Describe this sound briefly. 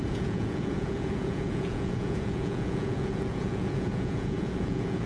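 Airbus A320 cabin noise during taxi: the jet engines' steady hum over a low rumble, heard from inside the cabin, with a few faint ticks.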